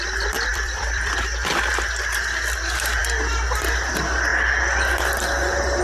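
Steady high insect chirring from the field, crickets, with about half a dozen sharp clicks scattered through it over a low rumble.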